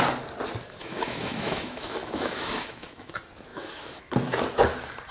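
A cardboard box being opened by hand and a cardboard accessory tray lifted out of it: a sharp snap of the flap near the start, then cardboard rustling and scraping, with a couple of knocks near the end as the tray is handled.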